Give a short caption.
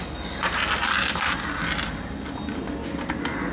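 Light, irregular clicks and taps of bare copper wire being handled and pressed against the brass screw terminals of modular switches in a plastic switch board, as the wire is looped from switch to switch.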